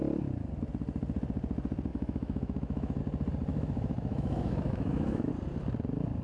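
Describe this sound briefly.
Dirt bike engine being ridden on a rough trail, its pitch rising and falling with throttle and gear changes.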